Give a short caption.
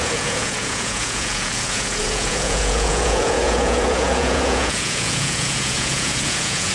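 Tilapia and eggplant frying in oil in a pan: a steady sizzling hiss, with a low rumble underneath.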